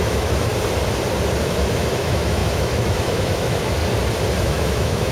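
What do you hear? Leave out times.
Steady rushing of harbour water churned by a car ferry's propellers as it manoeuvres alongside its berth.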